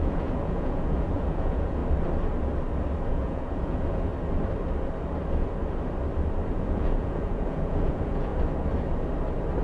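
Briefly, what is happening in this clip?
Steady rumble of a coach bus cruising at highway speed, heard from the driver's cab: engine and tyre/road noise, strongest in the low bass.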